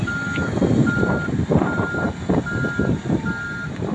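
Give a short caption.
Motor grader reversing: its back-up alarm beeps steadily at one pitch over the diesel engine running, with irregular knocks and rumbles.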